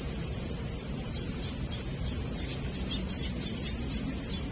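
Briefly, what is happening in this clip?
Steady high-pitched insect chorus that goes on without a break, with faint scattered short chirps under it.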